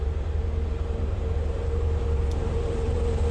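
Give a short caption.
SNCF CC 72000-class diesel locomotive approaching and passing.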